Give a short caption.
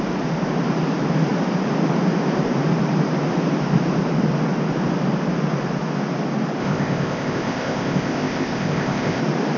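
Ocean surf washing steadily onto a rocky beach.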